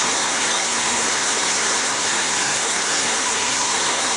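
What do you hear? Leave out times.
Sawmill saw line and roller conveyors running, with boards being ripped into strips. The noise is loud and even, with no breaks.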